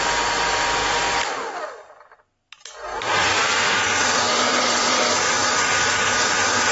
Sound effects > Objects / House appliances
Hairdryer Stereo
Close-recorded hairdryer operating at medium power. This is a demo from the full "Apartment Foley Sound Pack Vol. 1", which contains 60 core sounds and over 300 variations. Perfect for any project genre.